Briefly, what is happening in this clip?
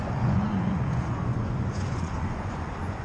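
Steady low rumble of motor-vehicle engines and road traffic.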